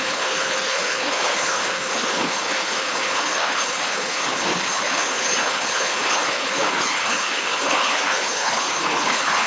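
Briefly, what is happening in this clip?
Horizontal flow-wrap packing machine running: a loud, steady mechanical whir and hiss with a faint constant whine.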